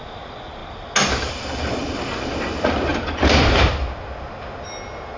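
Kintetsu 2800 series passenger car's sliding doors closing: a sudden loud noise about a second in as they start to close, then a louder thud about three and a half seconds in as they shut.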